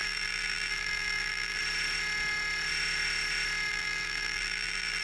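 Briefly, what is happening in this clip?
Thunder Tiger Mini Titan electric RC helicopter in flight, heard from a camera on board: its electric motor and gears whine steadily over the rotor noise.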